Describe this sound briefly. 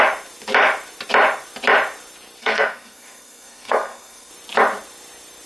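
Kitchen knife chopping an onion on a wooden cutting board.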